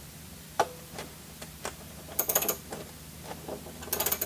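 Small socket wrench loosening the bolt on a record changer's tone-arm mount: a few separate clicks, then two quick runs of rapid ratchet clicks, about a second and a half apart.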